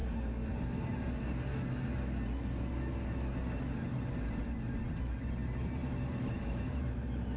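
Bobcat E42 mini excavator's diesel engine running steadily under working load, heard from inside the cab, with a wavering whine from the hydraulics as the boom and bucket move.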